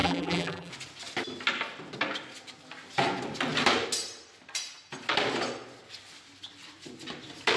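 Wooden practice swords striking wooden round shields and each other in several sparring bouts: sharp, irregular knocks and clacks, echoing off the concrete of a parking garage.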